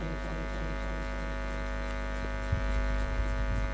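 Steady electrical hum and buzz from a live public-address sound system, with a low rumble underneath. A single dull thump comes a little before three seconds in.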